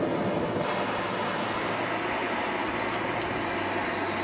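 Handheld MAPP-gas torch burning with a steady, loud hiss as its flame heats a copper pipe fitting for soldering.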